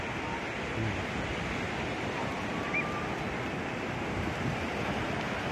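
Steady rush of ocean surf breaking and washing up on a sandy beach, with a faint brief high call or two in the distance.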